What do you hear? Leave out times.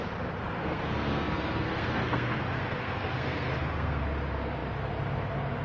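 SM31 diesel locomotive's engine running with a steady low drone as it hauls passenger coaches slowly forward.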